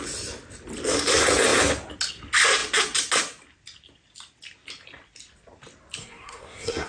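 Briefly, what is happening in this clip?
Two people eating noodles: slurping and chewing, with metal utensils clicking against the bowls.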